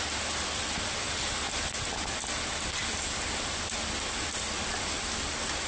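Steady rain falling on wet concrete, an even hiss with scattered sharper drops ticking, the clearest about two seconds in.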